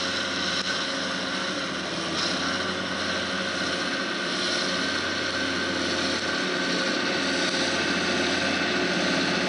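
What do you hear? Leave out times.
John Deere tractor running steadily under load while driving a side-mounted disc mower through grass, the engine drone and mower whine growing louder as it comes closer.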